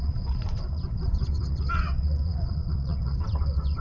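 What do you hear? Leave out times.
Outdoor farmyard ambience: small birds chirping in many short notes, chickens clucking a few times, and a steady high-pitched drone, over a constant low rumble of wind on the microphone.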